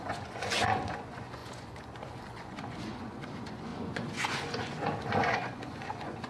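A few brief, faint splashes and scrubbing sounds as a small brush is dipped in a bucket of soapy wash water and worked around a car wheel's lug nuts and face.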